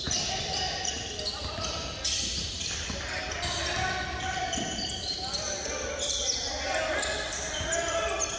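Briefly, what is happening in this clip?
A basketball being dribbled on a hardwood gym floor, repeated bounces echoing in a large hall, under indistinct voices of players and onlookers.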